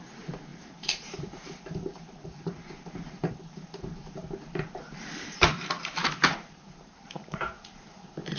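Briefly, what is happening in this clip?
Scattered light clicks, taps and clinks of small metal carburetor parts being handled, set down and fitted together during reassembly of an Edelbrock Performer carburetor, with quiet gaps between.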